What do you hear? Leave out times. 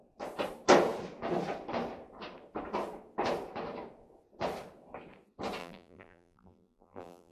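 Sheet-metal knocks, clunks and scraping from a White-Westinghouse clothes dryer's cabinet as hands work inside it, shifting its panels. The knocks come irregularly.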